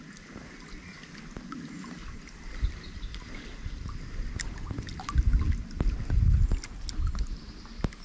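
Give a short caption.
Lakeside ambience of small waves lapping at a rocky bank.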